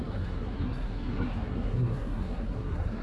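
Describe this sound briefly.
A car being driven, heard from inside: a steady low rumble of tyres and engine.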